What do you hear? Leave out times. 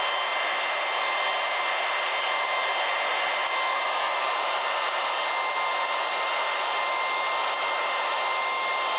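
Cordless 18 V wet/dry shop vacuum running at full suction, drawing loose sawdust up through its hose nozzle: a steady whine with several held tones.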